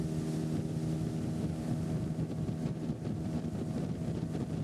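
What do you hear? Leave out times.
A small motorboat's engine running steadily as the boat cruises, with an even droning hum throughout.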